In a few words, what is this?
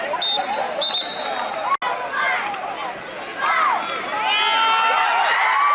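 crowd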